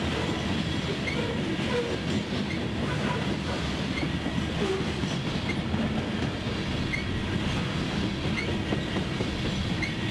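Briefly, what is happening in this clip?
Freight train of covered hopper cars rolling past close by: a steady rolling noise with the clickety-clack of wheels over the rail joints and occasional brief squeaks.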